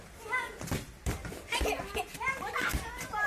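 Children calling out while playing football, with about four sharp thuds of the ball being struck, the loudest about a second and a half and three seconds in.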